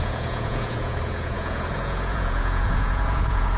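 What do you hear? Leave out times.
Engine of a Toyota Coaster-based dual-mode vehicle running close by, with a strong steady low hum.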